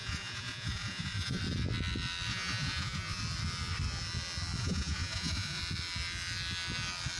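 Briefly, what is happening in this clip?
Mi beard trimmer running with a steady high-pitched buzz as it is drawn over a moustache, with soft irregular low bumps from it knocking against the face.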